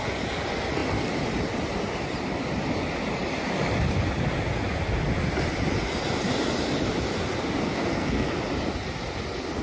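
Small surf breaking and washing up a sandy beach, a little louder near the middle, with wind buffeting the microphone.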